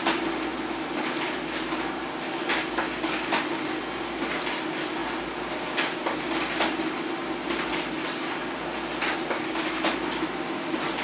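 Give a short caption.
HP LaserJet Pro M402d laser printer running a continuous two-sided print job.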